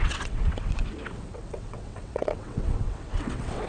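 A sharp rifle crack on the range right at the start, then scattered small metallic clicks and one ringing metal clink about two and a half seconds in.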